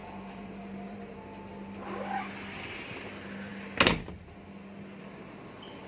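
Steady low hum inside a stopped passenger train's door vestibule, with a single sharp knock about four seconds in, the loudest sound here.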